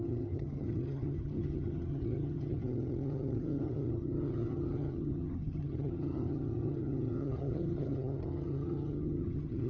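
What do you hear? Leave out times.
Kawasaki KLX 140L dirt bike's four-stroke single-cylinder engine running under riding load, revs rising and falling again and again with the throttle over rough trail, with some rattling from the bike.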